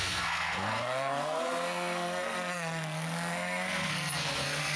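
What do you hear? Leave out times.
Several rally cars taken hard through a bend one after another, their engines revving up and falling back again and again, with tyre noise as they slide on the tarmac.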